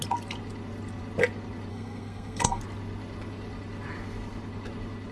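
Water dripping into the toilet: three separate plips about a second apart over a low steady hum.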